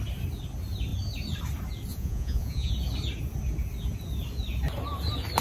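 Birds chirping: a run of short, high, falling chirps, several a second, over a faint low outdoor rumble, with a single sharp click near the end.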